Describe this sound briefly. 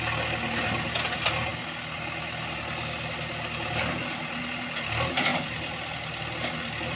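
JCB 3DX backhoe loader's diesel engine running steadily as the rear backhoe arm works, its pitch swelling and sagging slightly with load, with a few short sharp knocks.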